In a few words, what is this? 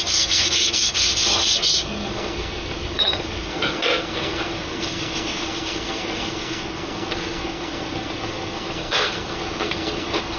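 metal rubbing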